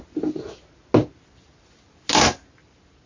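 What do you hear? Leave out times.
A quick series of sharp knocks and clicks.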